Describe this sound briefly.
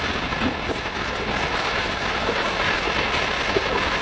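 Liver, onions, peppers and diced tomatoes frying in a pan with a steady sizzle as they are stirred with a spatula.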